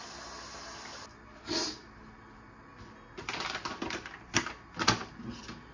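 Bathroom sink tap running, shut off about a second in. A short splash follows, then a quick run of sharp clicks and knocks as bottles and caps are handled on the counter. A hummed tune begins at the very end.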